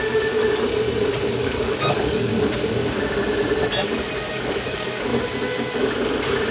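Annex K3 3D printer printing PLA+ at high speed: the stepper motors whine steadily as the toolhead darts about the bed, with higher tones coming and going every few seconds as the moves change.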